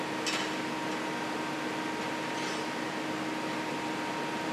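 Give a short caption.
Fletcher 3100 Series roof bolter's power unit running steadily, a constant hum with a steady whine.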